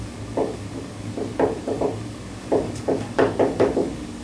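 Dry-erase marker writing on a whiteboard: a quick, uneven run of short scratchy strokes and taps as letters are written, over a low steady hum.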